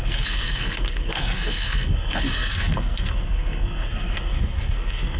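A heavy, uneven low rumble of wind and water against the fishing kayak, with a mechanical whirring that comes and goes and a few sharp clicks from tackle being handled.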